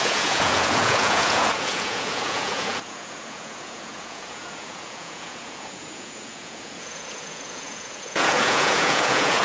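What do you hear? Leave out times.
Rushing water of a rocky forest stream, its level jumping up and down abruptly several times as the shots change.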